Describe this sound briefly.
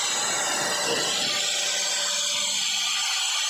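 Electric grinder running steadily as it cuts into the sheet-metal body panel, with a scraping, grinding noise throughout.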